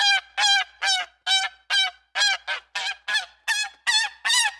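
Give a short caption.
Sheep bleating: five long, wavering bleats.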